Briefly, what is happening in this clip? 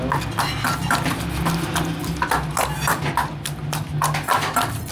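Metal dizi masher pounding the meat and chickpea solids of abgoosht in an aluminium bowl.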